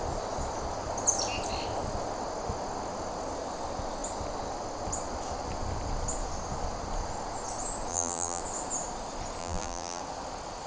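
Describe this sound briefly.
Woodland ambience: a steady rushing noise that swells and fades, with small birds chirping high over it and a few short falling calls. A thin, steady high insect drone runs underneath.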